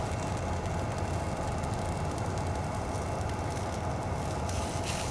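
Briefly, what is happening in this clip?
Single-burner canister gas stove burning steadily under a pan of sausages and french fries that are frying: a constant hiss and sizzle.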